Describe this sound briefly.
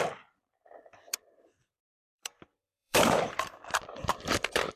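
Semi-automatic AR-15-style rifle firing strings of quick shots in three clusters with short pauses between, during a one-reload drill. Fainter clicks and clatter of the rifle being handled fall between the shots.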